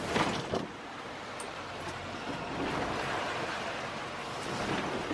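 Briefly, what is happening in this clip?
Wind buffeting the microphone over the rush of choppy sea water around a small fishing boat.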